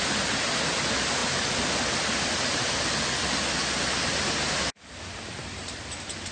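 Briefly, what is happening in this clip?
Water pouring over a small stone weir: a steady, even rush of falling water.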